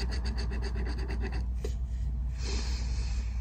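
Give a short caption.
Scratch-off lottery ticket being scratched with a pen-shaped scratcher.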